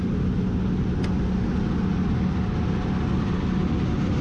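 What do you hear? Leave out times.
Heavy diesel engine running steadily with a constant low hum.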